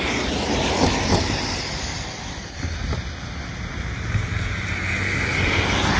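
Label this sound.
wind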